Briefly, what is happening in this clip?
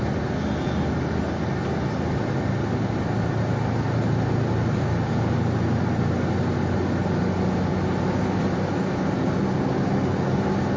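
Steady engine and road noise heard from inside a moving vehicle in traffic.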